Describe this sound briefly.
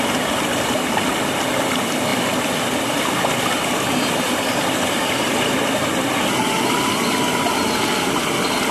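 Water rushing steadily down a narrow concrete channel and through a fine mesh fishing net set across it.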